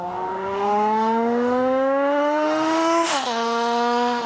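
Motorcycle engine accelerating, its pitch rising steadily for about three seconds, then dropping sharply as it shifts up a gear and holding steady after.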